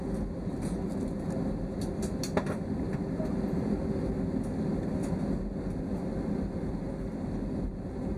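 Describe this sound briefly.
Steady cabin rumble of an airliner taxiing at idle power, with a faint steady hum and a few light clicks.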